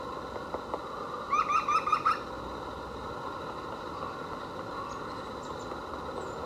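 Green woodpecker (Picus viridis) giving a short laughing call, a quick run of about six notes about a second in.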